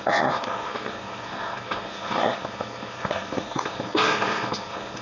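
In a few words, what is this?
baby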